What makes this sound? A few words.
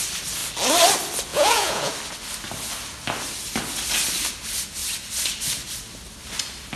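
zipper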